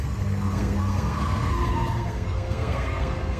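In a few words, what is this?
police siren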